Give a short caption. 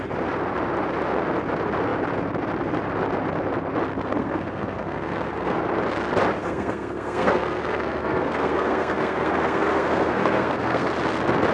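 Motorcycle riding at speed: a steady rush of wind over the microphone, with the engine's even hum underneath.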